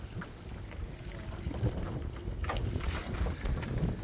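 Wind buffeting the microphone over a steady low rumble of choppy sea, with water splashing against the side of a small boat about three seconds in.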